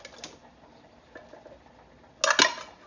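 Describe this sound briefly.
Kitchen clatter of dishes and cutlery: a few light clicks.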